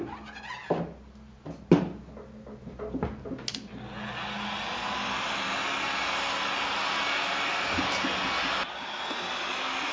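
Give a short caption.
Squeegee strokes scraping ink across a screen-printing screen, some with short squeaks, alternating with two long stretches of a hot-air blower running steadily to dry the printed ink between colours.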